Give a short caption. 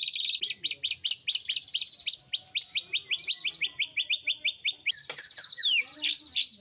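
White-rumped shama (murai batu) singing.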